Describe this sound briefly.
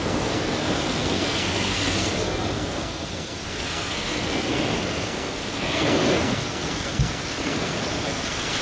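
Heavy thunderstorm rain pouring onto pavement and vegetation in gusty wind, a steady dense hiss with several swells.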